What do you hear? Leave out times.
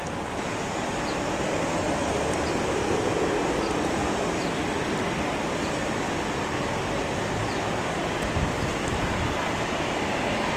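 Steady noise of jet airliner engines. It grows louder.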